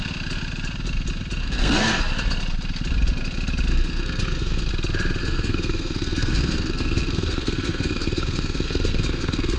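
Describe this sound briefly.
Dirt bike engine running on a trail ride, its pitch rising and falling as the throttle works.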